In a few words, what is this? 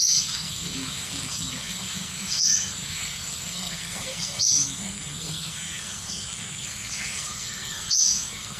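bird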